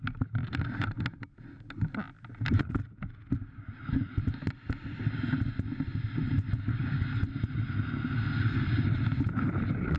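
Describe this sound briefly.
Dog sled running over packed snow: the runners scrape and hiss while the sled frame knocks and rattles.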